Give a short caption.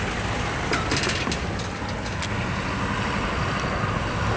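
Road traffic: cars and a van driving across a railroad grade crossing, steady tyre and engine noise.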